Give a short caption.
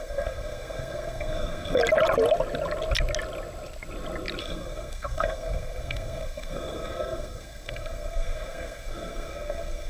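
Muffled underwater water noise picked up by a camera in a waterproof housing below the surface.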